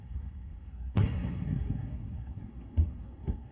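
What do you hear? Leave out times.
Aerial firework shells bursting: about five sharp bangs.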